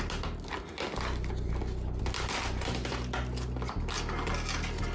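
A foil-lined plastic freeze-dried meal pouch being torn open across the top and crinkled in the hands, in irregular crackles with a sharper rip about two and a half seconds in.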